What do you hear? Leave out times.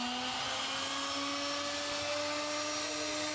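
Power tool motor winding up with a rising whine.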